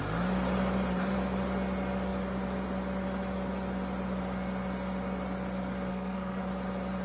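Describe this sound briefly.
Mini skid steer engine running steadily at high throttle while the machine pushes a land leveler attachment through soil.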